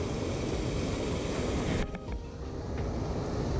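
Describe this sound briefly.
Water rushing over a concrete spillway: a steady rush of white water.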